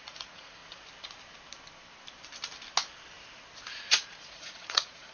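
Light clicks and ticks of a makeup palette and its cardboard box being opened by hand, with a few sharper snaps about two and a half, three and a half and four and a half seconds in and a quick run of clicks near the end.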